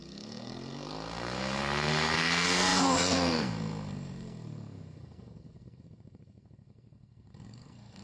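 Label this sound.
motorcycle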